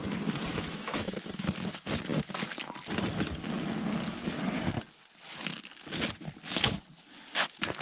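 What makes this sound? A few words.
ice and slush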